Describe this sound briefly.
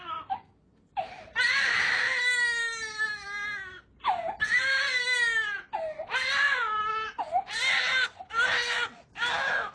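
Infant crying hard in a long run of wails, many of them falling in pitch, with short breaks between cries.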